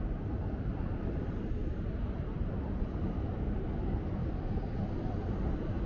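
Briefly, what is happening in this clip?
Steady low rumble of city street ambience, mostly traffic, with no single sound standing out.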